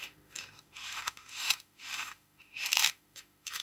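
Loose ear studs rattling and sliding inside a small nail-file case as it is tilted and shaken, a soft rain-stick-like patter in about nine short, uneven bursts.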